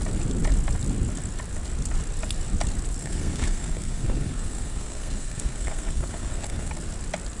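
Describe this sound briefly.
Folding bicycle rolling along an asphalt path: a steady rumble of wind on the microphone and tyre noise, with a few faint clicks scattered through it.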